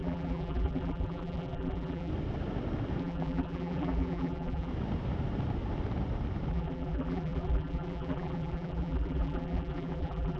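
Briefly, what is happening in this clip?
Helicopter in flight heard from on board: a loud, steady rotor and engine noise that holds even throughout.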